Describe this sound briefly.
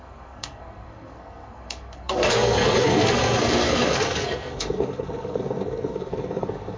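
A few light clicks.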